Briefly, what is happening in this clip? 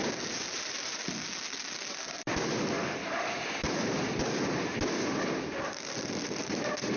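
Fireworks going off overhead: repeated sharp bangs of bursting shells.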